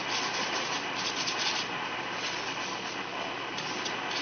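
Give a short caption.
Flat hog-bristle brush scrubbing oil paint onto paper in short separate strokes.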